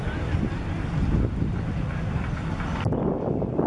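Wind buffeting the camera microphone outdoors, a steady low rumble, with faint voices in the background. The sound changes abruptly about three seconds in.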